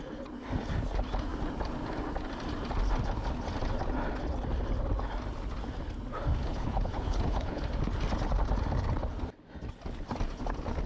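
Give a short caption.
Wind rushing over the camera microphone and tyres rolling fast over a dirt forest trail on an electric mountain bike descent, with the bike knocking and rattling over bumps.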